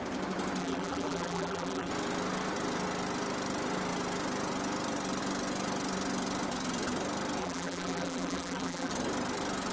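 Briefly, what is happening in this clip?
Briggs & Stratton single-cylinder engine on a push lawn mower, running at a fairly even speed after being primed and pull-started. It runs, but not right: the owner puts this mainly down to a misplaced throttle-linkage spring and suspects a dirty carburettor.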